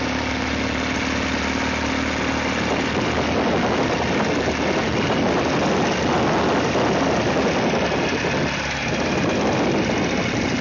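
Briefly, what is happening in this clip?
Ural sidecar motorcycle's air-cooled flat-twin engine running steadily while riding slowly.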